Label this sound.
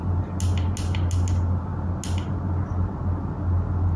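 push button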